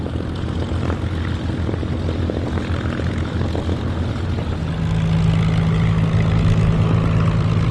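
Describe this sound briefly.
Piston V-12 engines of WWII fighters, Rolls-Royce Merlins and an Allison, running at low power as a Hawker Hurricane, Supermarine Spitfire and Curtiss P-40 Warhawk start up and taxi. The sound is a steady low propeller-engine drone.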